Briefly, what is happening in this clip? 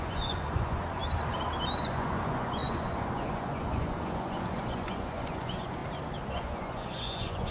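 Wild songbirds chirping in scattered short high calls, over a steady low outdoor rumble.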